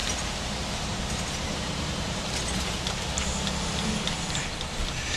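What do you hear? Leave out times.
Steady low engine hum and road noise heard inside the cab of a Volvo VNL 730 semi truck rolling along a highway ramp, with a few faint clicks.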